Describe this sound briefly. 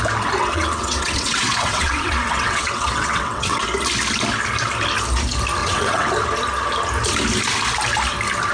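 Bathroom tap running into a sink, with irregular splashes as water is scooped up and rinsed off the face.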